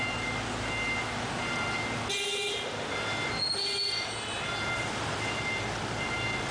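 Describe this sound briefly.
Busy street traffic with vehicle horns honking.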